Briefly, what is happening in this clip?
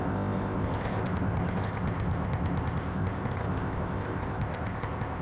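Lake water lapping and gurgling against a kayak hull, over a steady low rumble, with many small ticks of splashing droplets.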